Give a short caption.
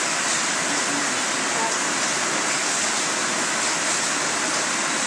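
Rotary PET-bottle filling machine running with a loud, steady hiss and rush.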